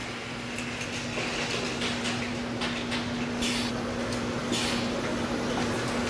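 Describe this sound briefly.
Automatic bottling line machinery running: a steady motor hum from the spindle capper and bottle conveyors, with light clatter and three short hissing bursts.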